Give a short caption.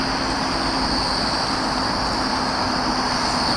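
Crickets chirring steadily as one continuous high-pitched trill.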